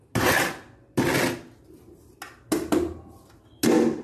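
Steel trowel scraping mortar across the back of a decorative stone tile, twice, then a few knocks and a quick run of light taps near the end as the stone is tapped into place against the wall.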